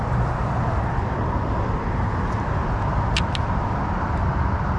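Steady low background rumble with no change in level, broken by two quick clicks about three and a half seconds in.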